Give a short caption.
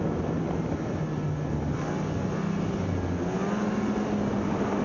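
Snowmobile riding fast over snow: the engine runs under a heavy rush of wind on the microphone, its note rising and falling as the throttle is worked.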